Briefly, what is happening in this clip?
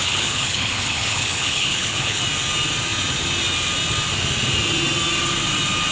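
Corded machine polisher with a foam pad running against a car's painted door panel during paint correction, its electric motor whining steadily.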